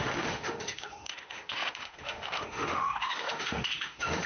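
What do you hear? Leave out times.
Budgerigars chattering and squawking.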